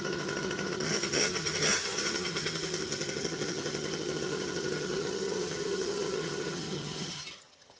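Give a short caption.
The 1974 Aermacchi Harley-Davidson X-90's freshly rebuilt two-stroke single running on the stand.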